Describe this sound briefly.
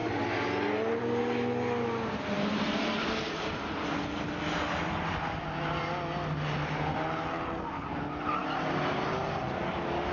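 Several saloon race car engines at racing pace, their overlapping notes rising and falling as the cars accelerate, lift off and pass along the circuit.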